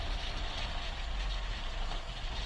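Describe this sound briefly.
Steady rush of wind and road noise from a follow car driving downhill at speed, with wind buffeting the microphone in a low rumble.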